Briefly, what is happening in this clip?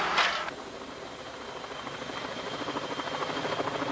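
Logging helicopter's rotor and turbine running, a loud steady drone.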